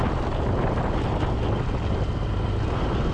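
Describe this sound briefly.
Steady, loud wind buffeting the microphone on the move, with a faint tone underneath that slowly rises and falls.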